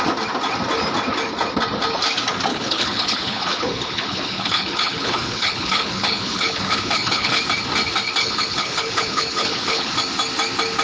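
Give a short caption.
Diesel engines of an excavator and a dump truck running steadily close by, with a dense regular pulsing throughout.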